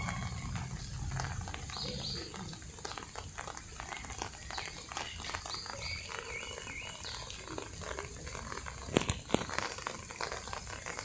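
Small birds chirping in short, repeated calls over a steady high hiss, with soft rustling throughout and two sharp clicks a little after eight and a half seconds in, the loudest sounds.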